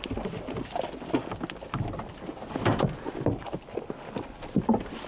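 Goats feeding at a wooden feeder, rustling and pulling hay and pellets, with irregular crunches and knocks against the boards.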